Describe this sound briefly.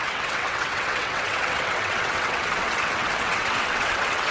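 Audience applauding steadily.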